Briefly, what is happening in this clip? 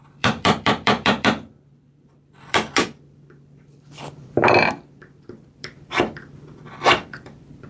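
Wooden mallet tapping a carving chisel into a wooden block, in quick runs of about five to eight light blows with short pauses between.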